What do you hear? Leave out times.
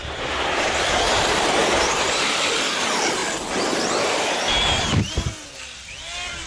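Brushless electric motor of a 1/7-scale Arrma Fireteam RC truck whining up and down in pitch with the throttle, over heavy tyre and wind noise from an onboard camera. The sound breaks off abruptly a few times between cut-together runs.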